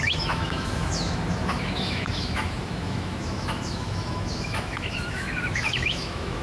The play ground in JHONGI elementary school - Birds singing and people exercising 小鳥鳴叫與人們運動聲
Birds singing and people exercising in the play ground.